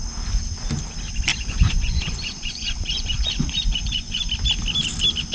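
A bird calling a long series of short, evenly repeated chirps, about four a second, starting about one and a half seconds in, over a steady high background whine.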